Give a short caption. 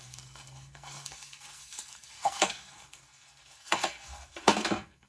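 Plastic mail bag rustling as it is handled and shaken upside down, with lipstick tubes and other small makeup cases tumbling out onto a table in a few sharp clatters.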